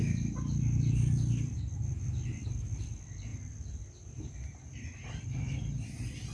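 Rural garden ambience: scattered bird chirps over an insect's steady high drone, with a low rumble underneath.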